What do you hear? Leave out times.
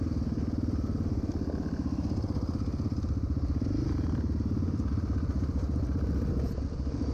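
An ATV engine running as the quad is ridden. The sound is loud and continuous, and the pitch rises and falls with the throttle.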